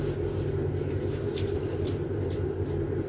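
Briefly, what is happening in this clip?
A person chewing soft mango with the mouth closed: a few faint, scattered mouth clicks over a steady low hum.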